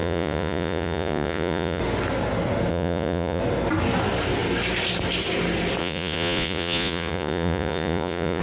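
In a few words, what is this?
faucet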